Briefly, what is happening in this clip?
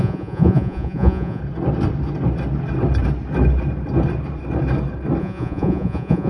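Siemens iQ300 front-loading washing machine washing, its drum turning with a steady low motor hum while the wet laundry tumbles and sloshes in sudsy water in repeated swishes.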